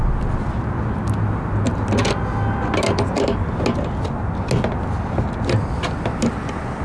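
Hands and channel-lock pliers working a metal bulkhead fitting on a plastic water jerry can: scattered clicks and knocks, the sharpest about four and a half seconds in, over a low steady rumble.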